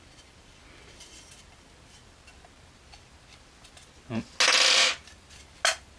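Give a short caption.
Small metal fin tab and screw clattering against a hard plastic fin box while being fitted: faint handling clicks.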